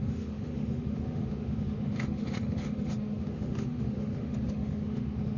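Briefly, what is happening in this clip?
A boat engine running steadily with a low hum, with many short sharp clicks and scrapes on top as barnacles are scraped off a lobster's shell with a hand tool.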